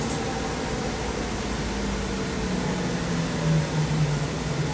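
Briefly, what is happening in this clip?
Interior of a 2004 Nova Bus LFS city transit bus under way: steady engine and drivetrain drone with road noise, heard from inside the passenger cabin.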